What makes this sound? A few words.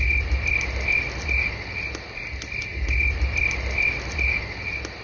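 cricket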